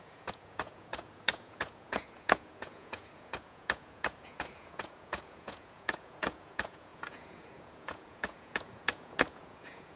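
Small hatchet chopping the end of a wooden stick into a point against a block of wood: a steady run of sharp chops, about three a second, with a short break about two thirds of the way in.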